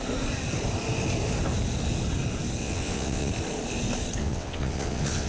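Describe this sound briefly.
Wind buffeting an action camera's microphone on a mountain bike moving fast down dirt singletrack, mixed with the rumble and rattle of the tyres and bike over the trail. The noise is loud and continuous, with an uneven, jittery rumble.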